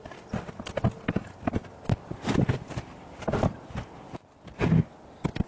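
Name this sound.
cordless drill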